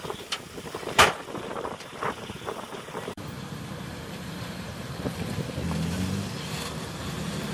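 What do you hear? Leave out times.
Dump truck tipping its load: soil and stones sliding and clattering off the raised bed.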